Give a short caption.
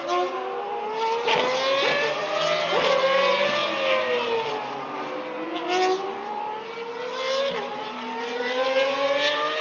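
Pagani Huayra R race cars' naturally aspirated V12 engines at high revs, pitch climbing through the gears and dropping sharply on downshifts, with more than one car heard at once.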